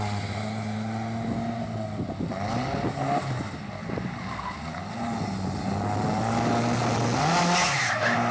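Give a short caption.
A drift car's engine running hard as the car slides sideways.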